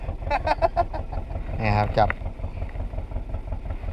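A fishing boat's engine idling with a steady low, even thudding, and a few short clicks about half a second in.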